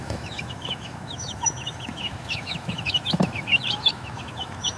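Chicks peeping in a bucket: many short, high, falling calls, several a second and overlapping, with a single sharp knock about three and a half seconds in.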